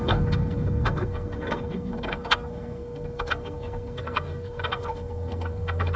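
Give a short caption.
Light, irregular metallic clicks and taps of hand tools as a pressure washer pump is bolted back onto its frame, over a faint steady hum.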